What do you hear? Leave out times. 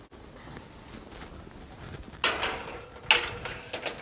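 Metal baking sheets of rolls slid onto oven racks.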